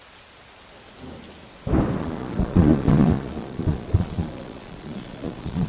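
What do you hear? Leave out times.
Thunderstorm.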